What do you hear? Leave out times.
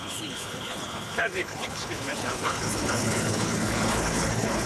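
City road traffic.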